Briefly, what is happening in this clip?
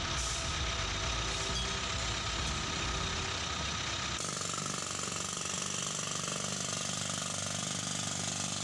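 TOKU TPB-60 pneumatic breaker (air jackhammer) hammering rapidly and continuously as it breaks up concrete pavement.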